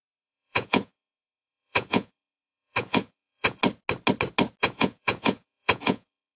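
Computer mouse clicking ten times, each click a quick press-and-release pair, as the scrollbar's down arrow is clicked to step a page down. The clicks come about once a second at first, then faster from about three and a half seconds in.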